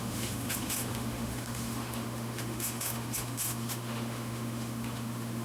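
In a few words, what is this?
rabbit eating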